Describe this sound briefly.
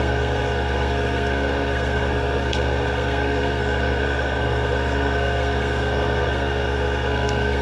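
Mini benchtop centrifuge running at a constant speed with tubes of cow blood: a steady motor hum with several fixed whining tones that never changes.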